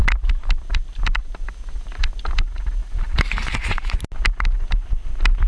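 Wind buffeting the microphone of a camera riding on a moving bicycle, a heavy low rumble, with many sharp rattling clicks as the bike jolts over a rough dirt road. The sound cuts out for an instant a little past four seconds in.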